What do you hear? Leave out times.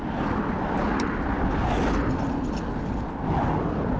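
Wind buffeting the microphone of a handlebar-view camera, mixed with road and tyre noise from a bicycle moving along a street, with frequent small knocks and rattles.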